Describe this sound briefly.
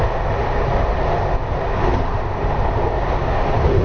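A train running steadily along the track: a continuous rolling noise of wheels on rail, with a faint steady humming tone in it.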